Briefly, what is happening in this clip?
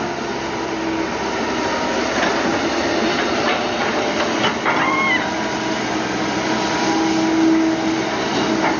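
Komatsu PC200 hydraulic excavator working: its diesel engine and hydraulic pump drone steadily under load, with a few sharp metallic knocks from the bucket and boom.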